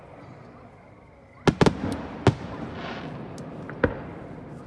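Aerial fireworks shells bursting: after a lull, a quick pair of sharp bangs a little under two seconds in, another half a second later and one more near the four-second mark, each trailing off in a rumbling echo, with a brief hiss between.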